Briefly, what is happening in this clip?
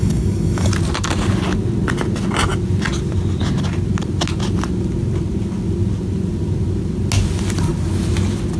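Scissors snipping through stiff paper card, a scattered series of short sharp snips with pauses between them, over a steady low hum.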